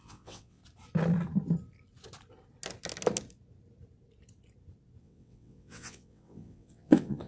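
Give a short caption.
Close handling noises from a fisherman working his rod, line and catch.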